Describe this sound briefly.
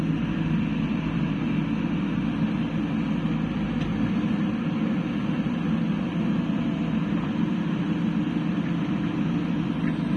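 JCB backhoe loader's diesel engine running steadily as the machine works through mud.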